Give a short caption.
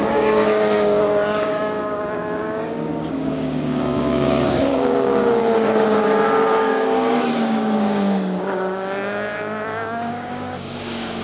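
Sportbike engines passing close by one after another through a curve, each engine note rising and falling in pitch as it comes and goes.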